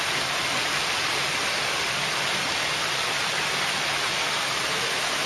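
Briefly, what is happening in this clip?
Steady rush of water from a small artificial waterfall spilling over rocks into a stream.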